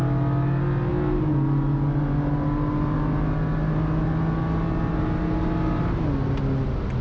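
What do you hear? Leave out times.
BMW M2's engine heard from inside the cabin at track speed, over constant tyre and road noise.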